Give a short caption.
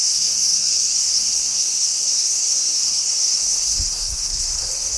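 Summer cicada chorus: a dense, steady, high-pitched buzz without breaks.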